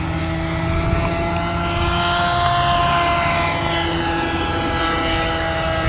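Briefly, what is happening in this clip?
Radio-controlled model airplane's motor and propeller running steadily in flight, a high whine whose pitch sinks slightly as it passes.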